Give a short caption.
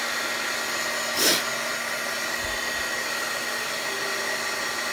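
Hand-held hair dryer running steadily with a blowing noise and a faint motor whine, drying wet watercolour paint.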